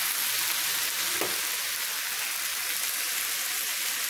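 Braised cabbage, carrots, peppers and onions sizzling steadily in a pan on the stove, an even frying hiss.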